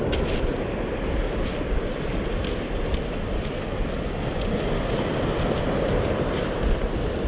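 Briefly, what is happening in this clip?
Wind buffeting the microphone.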